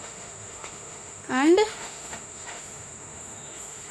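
A steady high-pitched insect trill, typical of crickets, with a few faint crackles of stiff paper being creased by hand.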